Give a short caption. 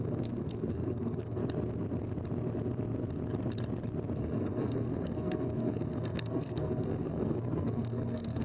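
Car running along a road, heard from inside the cabin: a steady rumble of engine and tyre noise with a few faint ticks.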